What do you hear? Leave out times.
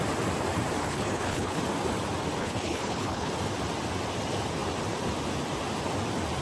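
Shallow river rapids, water rushing steadily over a low rock ledge and boulders: a constant, unbroken rush.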